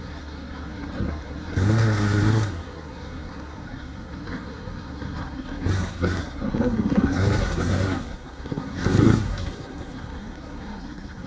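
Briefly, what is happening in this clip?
Adventure motorcycle engine running at low speed on a wet gravel road, with the throttle opened in short bursts several times. Gravel clatters under the tyres.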